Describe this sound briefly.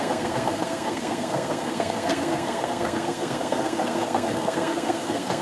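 Sayur asem broth with water spinach at a steady rolling boil in a pot, bubbling continuously as the vegetables cook until tender.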